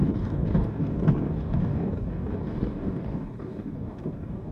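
Low rumble and rattle of a Fiat Fiorino van rolling slowly over an unpaved road of washboard ruts, loose stone and sand, heard from inside the cab, with scattered small knocks. It grows gradually quieter.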